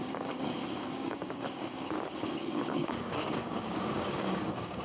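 Red plastic shopping cart rolling across a hard store floor, the wheels rumbling and the basket rattling with scattered clicks.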